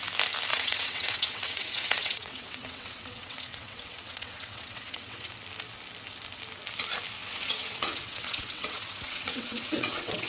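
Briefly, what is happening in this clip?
Food frying and sizzling in hot oil in a kadhai, with a spoon stirring and knocking against the pan. The sizzle's loudness jumps up and down abruptly several times.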